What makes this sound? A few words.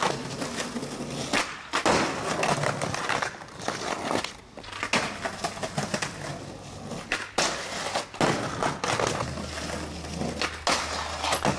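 skateboard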